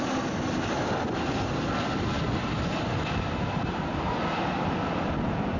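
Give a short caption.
Airbus A320 jet airliner on landing approach: a steady rushing jet-engine noise with high whining tones.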